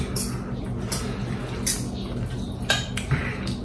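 Metal fork clinking and scraping against a stainless steel bowl, about five short sharp clinks at uneven intervals.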